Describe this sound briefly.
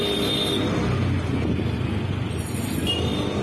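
Road and traffic noise heard from a moving vehicle: a steady low rumble of engine and tyres.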